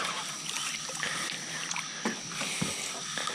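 A hooked largemouth bass splashing at the water's surface as it is reeled in to the boat, with a few scattered sharp splashes and clicks over a soft water wash.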